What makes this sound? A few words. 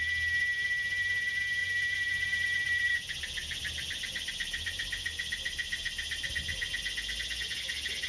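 cricket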